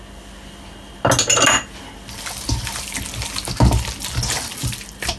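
A metal spoon clinks briefly with a ringing clatter about a second in. Then hands rub and squish wet marinade into raw rump steak in a stainless steel bowl, making soft wet slapping sounds.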